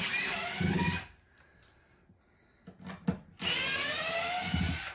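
Power drill backing screws out of a mobile home's subfloor panel, running in two bursts: about a second at the start and a longer one near the end whose whine drops slightly in pitch under load, with a few clicks in between.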